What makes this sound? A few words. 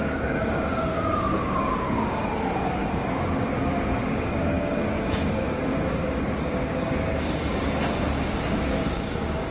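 siren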